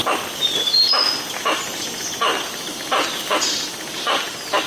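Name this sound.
footsteps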